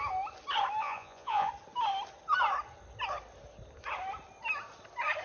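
Beagles giving tongue on a rabbit's trail: short, bending bawls, one to two a second.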